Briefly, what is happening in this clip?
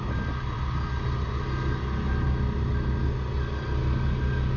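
Kenworth T800's Caterpillar C15 diesel idling as the tractor backs up slowly.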